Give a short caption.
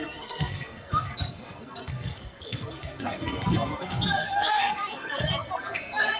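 Basketballs bouncing on a hardwood gym floor, many irregular thumps from several balls at once, echoing in the large gym over the murmur of crowd chatter.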